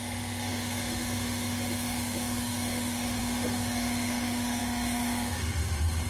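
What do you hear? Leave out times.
Spindle of a 6040 CNC router milling a grade 5 titanium (Ti-6Al-4V) plate with an end mill under coolant spray: a steady machine hum.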